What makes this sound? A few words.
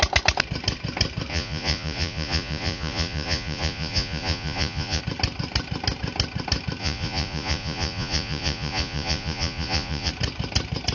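diesel engine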